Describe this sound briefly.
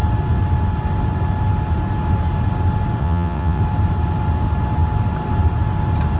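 Steady cabin roar of a Boeing 787-8 Dreamliner in its climb after takeoff: engine and airflow noise, mostly a low rumble.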